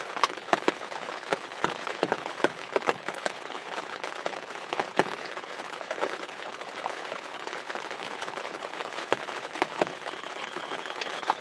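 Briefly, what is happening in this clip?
Steady rain, with many sharp raindrop hits landing close to the microphone.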